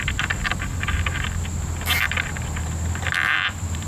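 A nylon zip tie being pulled tight around fireworks fuse: a brief ratcheting zip just after two seconds in, then a longer, louder one a little after three seconds. Light scattered ticking runs underneath.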